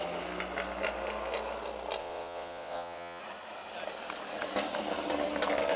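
Competition hill-climb car engines running at low revs on the drive back down the course, with scattered sharp cracks, growing louder over the last second and a half as a car comes closer.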